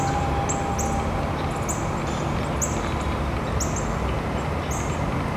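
A small songbird giving short, high, thin call notes, repeated about twice a second, over a steady low hiss of background.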